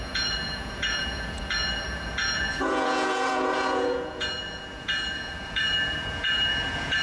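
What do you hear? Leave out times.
Nathan K5LA air horn on a GE ES44DC lead locomotive sounding four blasts, three long and a final shorter one, as the train approaches. Between the blasts, the rumble of the locomotives and the clatter of wheels on rail grow louder as the train nears.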